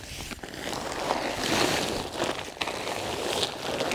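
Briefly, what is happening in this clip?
Plastic grow sack rustling and crinkling in waves as it is lifted and shaken empty, with soil spilling out of it.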